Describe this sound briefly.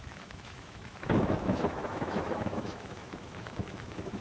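Steady rain falling on wet pavement.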